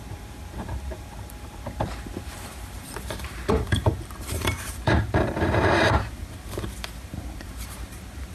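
Aluminium timing pulley and bearing being pushed by hand into a bearing housing on an aluminium plate, a light fit: two sharp metal knocks about three and a half and five seconds in, the second the loudest, followed by a short scraping rub of metal on metal.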